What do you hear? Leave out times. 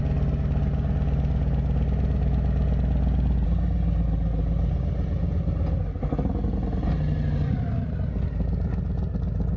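Harley-Davidson Street Glide ST's Milwaukee-Eight 117 V-twin, stage 1 with a D&D 2-into-1 exhaust, running and revved a few times, its pitch rising and falling.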